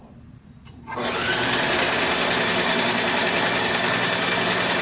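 Electric household sewing machine running steadily at speed, stitching fabric; it starts about a second in.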